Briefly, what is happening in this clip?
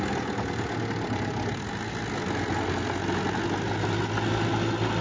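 Small DX40M crawler bulldozer's diesel engine running steadily under load as it pushes mud, with a slight rise in pitch now and then.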